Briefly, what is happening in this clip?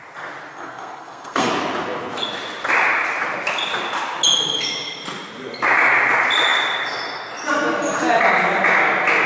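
Table tennis rallies: the ball clicks sharply off the paddles and the table in quick exchanges, each hit ringing briefly.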